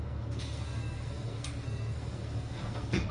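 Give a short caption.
KiHa 85 series diesel railcar's engine idling with a steady low drone, with scattered clicks and knocks.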